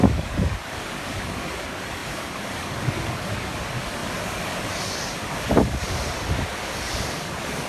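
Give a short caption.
Steady rush of sea and wake water around a sailing catamaran under way in choppy water, with wind buffeting the microphone.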